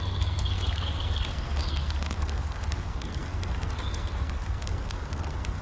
Weimar, Deutschland - OstPunkt
Seam (Studio fuer elektroakustische Musik) - klangorte - OstPunkt
Weimar, Germany, 23 April, 13:42